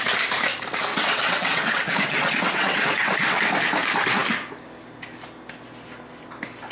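Small bottle of terracotta liquid concrete colour tint being shaken hard by hand, a fast rattle that stops about four and a half seconds in.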